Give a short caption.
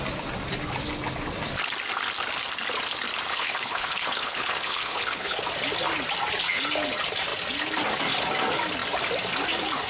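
Water splashing and trickling in a basin as duck eggs are washed and scrubbed by hand.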